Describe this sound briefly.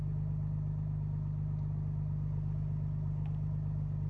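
Ford Bronco Raptor's twin-turbo V6 idling steadily through its exhaust.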